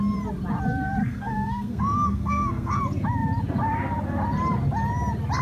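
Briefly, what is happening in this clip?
A puppy whining and crying over and over.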